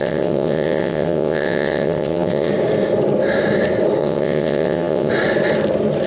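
A cyclist breathing hard on a climb, about one breath a second, over a steady low rushing noise.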